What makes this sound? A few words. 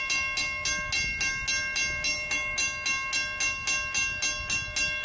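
crossing bell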